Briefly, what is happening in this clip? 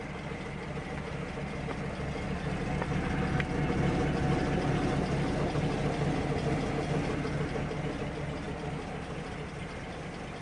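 PAZ-32053 bus's carburetted 4.7-litre petrol V8 idling steadily.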